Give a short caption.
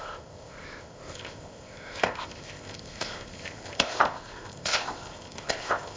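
A cooking spoon stirring a thick, chunky vegetable soup in a large pot: irregular scrapes and knocks of the spoon against the pot, more than a dozen, spread unevenly throughout.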